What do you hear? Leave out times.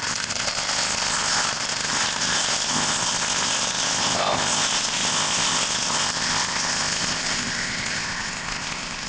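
Riding lawn mower's small engine running hard as it drives over grass, growing louder and quieter by turns.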